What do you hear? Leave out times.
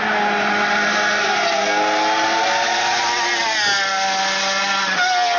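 Race car engines revving high as cars climb past at full throttle, the note rising and breaking with quick gear changes.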